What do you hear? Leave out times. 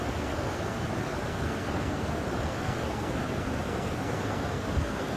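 A waterfall rushing steadily, its water cascading down a rock face in a continuous even roar of spray and falling water.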